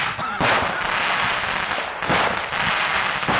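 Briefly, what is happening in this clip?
WECO Alligator firework battery firing.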